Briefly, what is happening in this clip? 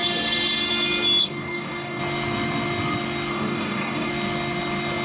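CNC engraving and milling machine cutting a brass plate with a small end mill under coolant: the spindle runs with a steady whine.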